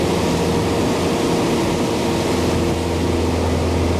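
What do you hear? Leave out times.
Motorboat engine running steadily at towing speed, with the rush of the wake and wind buffeting the microphone.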